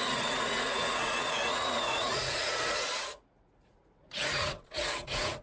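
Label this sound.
cordless drill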